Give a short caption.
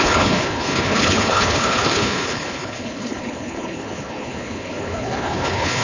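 Vacuum cleaner running with a steady high motor whine as it sucks up paper confetti.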